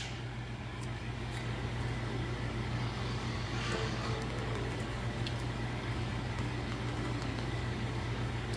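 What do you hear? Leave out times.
A pancake frying in butter in a nonstick pan: faint crackly sizzling over a steady low hum.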